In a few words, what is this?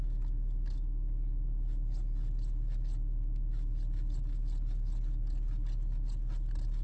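hand saw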